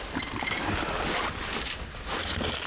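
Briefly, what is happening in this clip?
Digging through soil and rubble: irregular scraping and crunching.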